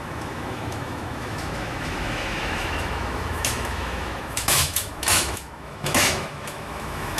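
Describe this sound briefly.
A hand staple gun firing staples through a plastic membrane into a timber window frame.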